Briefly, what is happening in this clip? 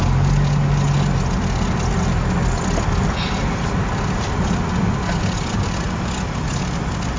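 Car engine and tyre noise heard from inside the cabin while driving.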